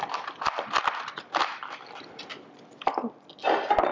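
Chef's knife cutting through fresh celery ribs on a wooden cutting board: a quick run of crisp crunches, thickest in the first two seconds, with another crunch about three seconds in.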